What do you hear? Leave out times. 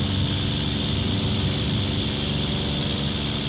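Small high-wing propeller airplane in flight, its engine and propeller droning steadily as heard inside the cabin.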